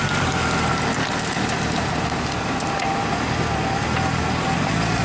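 Mercedes CLK 63 AMG's tuned 6.2-litre V8, rated at 540 PS, idling quietly with a steady low hum, with scattered short clicks over it.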